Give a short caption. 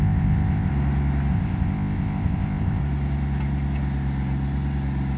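John Deere 855 compact tractor's three-cylinder diesel engine running at a steady speed, a constant low drone that does not change in pitch while the backhoe stabilizers and boom are worked.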